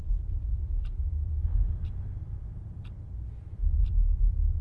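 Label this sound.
rumble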